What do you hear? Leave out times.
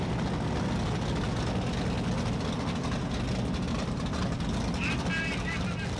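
Drag-racing V8s at the starting line.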